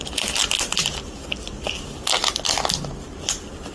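A fabric drawstring pouch rustling as it is handled and pulled open, in two spells of short scratchy rustles. A single sharp click comes near the end.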